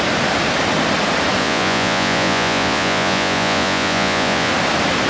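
Gullfoss waterfall, close up: a loud, steady rush of heavy water pouring into its gorge.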